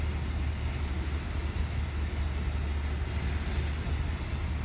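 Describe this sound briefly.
Cessna 172R Skyhawk's four-cylinder Lycoming IO-360 engine and propeller droning in the cabin on final approach, over steady wind and airframe noise.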